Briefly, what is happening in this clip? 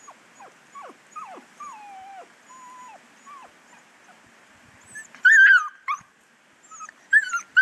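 Seven-week-old puppies whimpering and yipping as they play.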